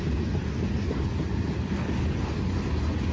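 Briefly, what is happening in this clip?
Freight cars of a mixed freight train (tank cars, boxcars, covered hoppers) rolling past close by: a loud, steady rumble of steel wheels on the rails.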